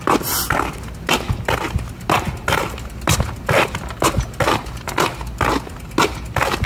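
Footsteps of a person walking on asphalt, sharp clicking steps at an even pace of about two a second.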